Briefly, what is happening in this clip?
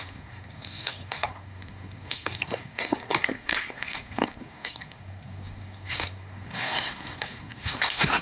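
A plastic piping bag crinkling and rustling as thick chocolate batter is scooped into it with a spatula. The crackles come in irregular bursts.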